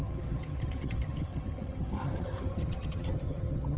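Fishing reel clicking lightly and irregularly as a fish is played in, over a low rumble from the boat and wind, with a faint steady whine.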